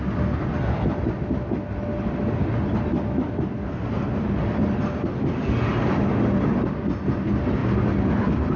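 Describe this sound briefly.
EMD SD70MAC diesel-electric locomotive passing close by.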